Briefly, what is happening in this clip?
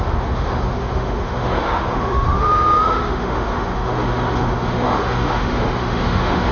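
Small propeller aircraft's engine droning steadily as it flies over, with wind noise on the microphone.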